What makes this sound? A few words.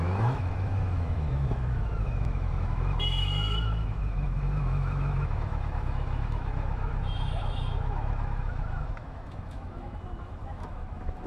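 motorcycle engine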